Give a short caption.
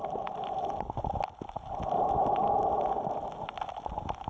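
A snorkeler breathing in and out through the snorkel tube, picked up close by a camera mounted on the snorkel.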